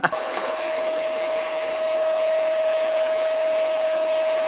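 A small electric motor and fan running steadily: an even rush of air with a constant humming tone through it, starting suddenly after a couple of clicks.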